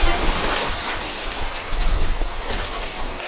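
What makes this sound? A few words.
wading water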